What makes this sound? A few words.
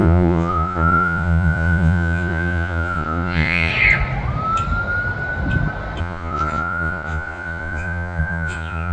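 siren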